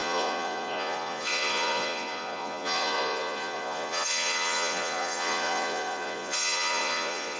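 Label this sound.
church bells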